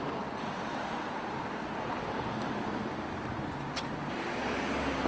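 City street traffic noise, a steady wash with wind on the microphone. There is a short click about three and a half seconds in, and a low rumble builds near the end.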